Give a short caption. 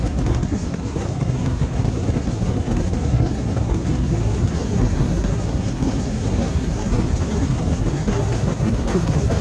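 Wind rushing over a camera mounted on a moving motorcycle, with the engine's hum faintly audible underneath, its pitch drifting slightly.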